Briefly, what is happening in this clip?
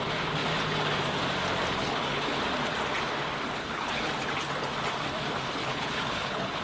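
Sea Ray 175 bowrider's sterndrive engine running at speed over the rush of water.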